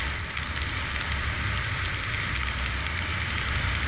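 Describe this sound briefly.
Steady rush of wind buffeting a GoPro Hero2 and skis hissing as they slide over the snow on a downhill run.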